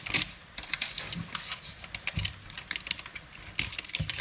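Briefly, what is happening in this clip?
Plastic packaging crinkling and rustling, with scattered light clicks and clinks of small metal parts being handled, as a new piston kit is unpacked.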